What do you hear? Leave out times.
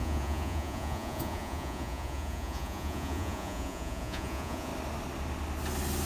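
Diesel engine of a heavy three-axle dump truck loaded with sand, running low and steady as the truck crawls over a rutted dirt track.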